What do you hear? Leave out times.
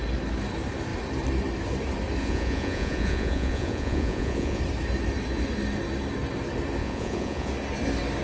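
Freight train tank cars rolling past, steel wheels rumbling and clattering on the rails.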